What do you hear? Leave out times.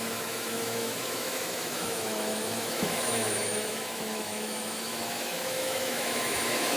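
Hoover Elite Rewind upright vacuum cleaner running on carpet: a steady motor hum with a high whine.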